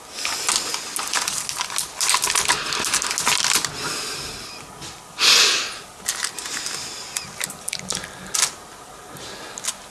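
Plastic comic-book bags crinkling and rustling as bagged comics are handled and slid into a wire spinner rack. A busy run of sharp crinkles over the first few seconds, one swish about five and a half seconds in, then scattered light crinkles and clicks.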